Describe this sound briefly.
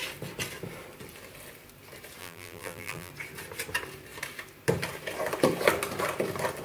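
Wooden spoon stirring cake batter in a glass mixing bowl, with irregular scrapes and light knocks against the glass.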